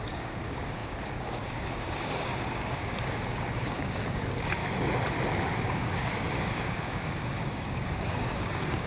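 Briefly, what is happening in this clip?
Small sea waves washing over a rocky shoreline.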